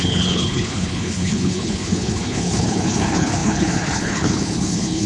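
Steady low engine hum, like a motor vehicle running, with a brief high-pitched chirp just after the start.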